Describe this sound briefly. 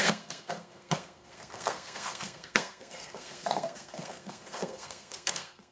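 Cardboard shipping box being opened by hand: a blade slicing through the packing tape, the flaps rustling and scraping, and the cable spool inside knocking against the cardboard as it is handled. It comes as an irregular run of crackles, scrapes and sharp knocks.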